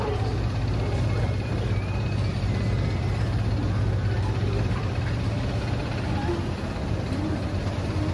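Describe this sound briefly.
Tea-processing machinery running: electric motors driving conveyor belts and rollers, giving a loud, steady hum with continuous clatter and scattered short, high squeaks.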